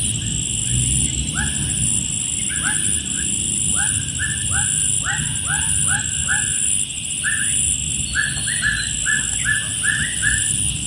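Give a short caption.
Riverbank insect chorus at dusk, a steady high-pitched drone.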